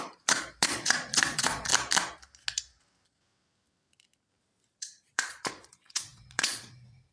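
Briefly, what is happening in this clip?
Crinkling and tearing of a Kinder Joy egg's plastic wrapper being pulled off by hand, in long runs of rapid crackles, thinning to scattered ticks later on.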